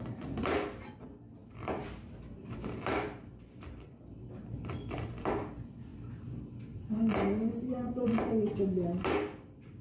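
A large kitchen knife chopping ginger on a cutting board: about ten sharp, irregular knocks of the blade against the board.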